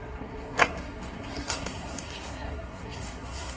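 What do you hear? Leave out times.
Scattered light knocks and clinks.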